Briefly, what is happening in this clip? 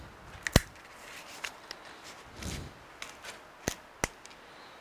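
Small sharp clicks and taps at irregular intervals as a thin plastic opening pick is worked under the cracked display glass of a Surface Pro 9 to pry it up. Soft low thuds of handling come in between.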